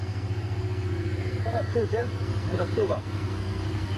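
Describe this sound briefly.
Diesel engine of a loaded Hino tractor-trailer truck running as it comes up the road and passes close by.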